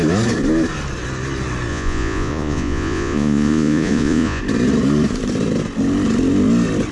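Freshly rebuilt 2011 Yamaha YZ250 two-stroke dirt-bike engine under way, its pitch rising and falling over and over as the throttle is opened and closed.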